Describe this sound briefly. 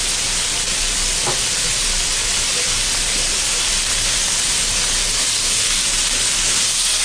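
Chicken and red curry paste sizzling steadily in a wok, fried in coconut cream without oil.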